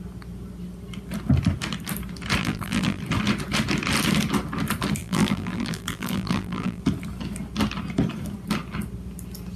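Sticky homemade slime being squeezed and kneaded in the hands, making rapid, irregular wet clicks and crackles. A single thump comes about one and a half seconds in.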